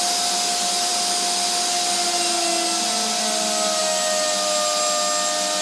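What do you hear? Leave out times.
Table-mounted router running at speed with a bearing-guided flush-trim bit, cutting the edge of two stacked wooden discs.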